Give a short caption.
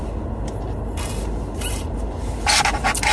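Steady low rumble inside a car, with a few short scraping and rustling handling noises.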